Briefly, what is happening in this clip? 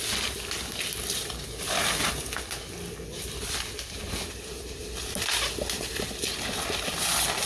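Maize leaves and a plastic sack rustling and crackling as fresh ears of corn are picked by hand.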